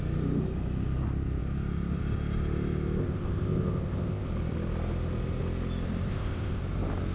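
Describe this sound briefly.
Motorcycle engine running steadily while riding.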